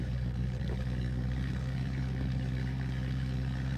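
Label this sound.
car exhaust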